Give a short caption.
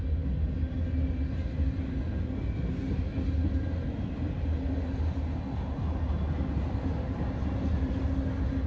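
Steady rumble of a freight train's cars rolling past at speed: covered hoppers and boxcars with steel wheels running on the rail, a continuous low rolling noise that holds level throughout.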